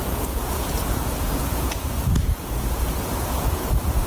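Wind moving through the leaves and buffeting the microphone as a steady rushing noise, with one short low thump a little past two seconds in.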